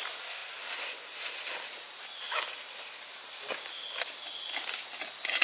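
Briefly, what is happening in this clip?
A steady, high-pitched insect drone, with scattered rustles and snaps close by.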